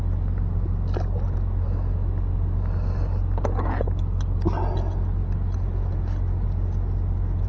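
A steady low rumble, with a few soft clicks and rustles of fingers handling a fishing hook and line.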